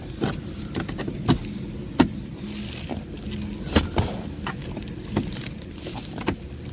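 Irregular clicks and knocks of hard plastic as a hand presses and taps the Ram truck's plastic footwell trim cover, which has just been put back over the wiring cubby. A steady low hum runs underneath.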